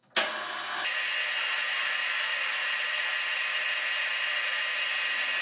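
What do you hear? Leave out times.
Metal lathe running with its chuck spinning a threaded steel workpiece.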